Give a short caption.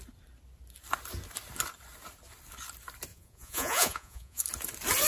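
Zip of a fabric zipper pouch being pulled open and shut in several short strokes.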